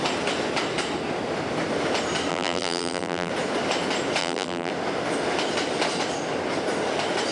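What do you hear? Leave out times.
R160A/R160B subway train rolling past on elevated track as it pulls out of the station: a steady loud rumble of wheels and car bodies, with rapid rail-joint clicks.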